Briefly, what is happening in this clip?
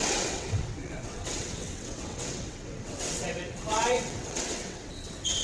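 A squash rally: the ball is struck by rackets and hits the court walls again and again as sharp thuds at an uneven pace, among short high squeaks of court shoes on the wooden floor. The rally ends in a point won.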